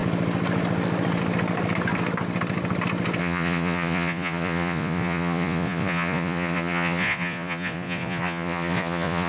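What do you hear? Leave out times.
Fish crowded in a net thrashing and splashing at the water's surface, a dense irregular patter of splashes, over the steady drone of a small engine running.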